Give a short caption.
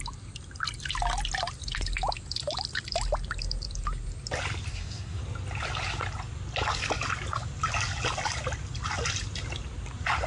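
Water splashing, trickling and dripping as hands scoop and pour river water over a baby monkey being bathed.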